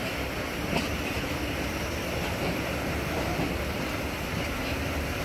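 Passenger train coach running along the track, heard from its open window: a steady rumble of wheels on rails mixed with rushing air, with a sharp click at the start and another about a second in.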